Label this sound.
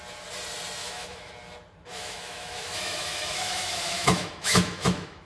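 power drill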